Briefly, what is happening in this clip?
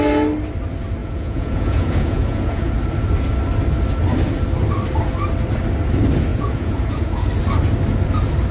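EMD GT46PAC (WDP4) diesel locomotive's air horn, heard from inside the cab.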